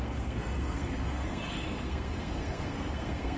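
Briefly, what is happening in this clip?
Road traffic at a wide city intersection: cars, scooters and a city bus going by, a steady wash of engine and tyre noise with a deep rumble underneath.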